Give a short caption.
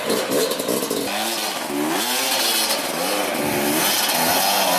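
Yamaha dirt bike engine revving up and down over and over.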